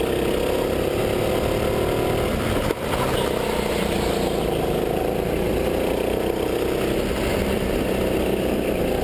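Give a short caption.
Gas-powered go-kart engines running at racing speed, the revs rising and falling again and again as the karts accelerate out of corners and slow into them.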